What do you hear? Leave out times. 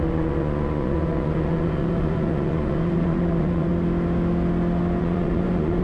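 Citroen Saxo race car's four-cylinder engine running under load.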